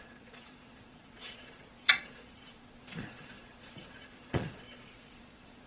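Scattered knocks and clicks of a heavy metal-bodied Skil Model 731 rotary hammer being turned over and set down on a wooden workbench. The sharpest click is about two seconds in and a duller thump comes about four and a half seconds in, over a faint steady hum.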